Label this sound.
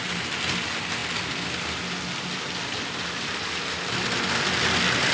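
toy train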